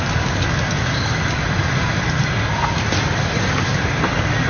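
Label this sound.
animal call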